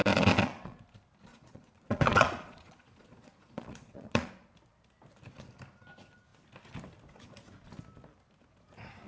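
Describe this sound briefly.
Split spruce root being pulled through holes in birch bark while stitching: a series of short scraping pulls.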